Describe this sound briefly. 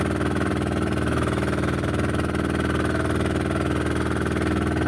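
Engine of a motorized outrigger fishing boat (bangka) running steadily under way, a constant drone with no change in speed.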